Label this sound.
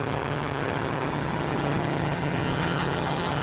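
vehicle engine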